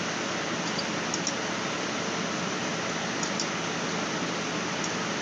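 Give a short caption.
Computer mouse buttons clicking: about a dozen faint short clicks at irregular moments, several in quick pairs, over a steady low hiss.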